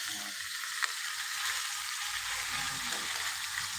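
Pieces of salted lemongrass-and-chili rice-field rat frying in hot oil, with a steady sizzle and one sharp click about a second in.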